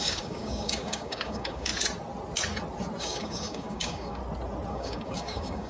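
Square origami paper being folded and creased by hand: faint rustling and crinkling, with a sharp crackle about two and a half seconds in and two smaller ones later.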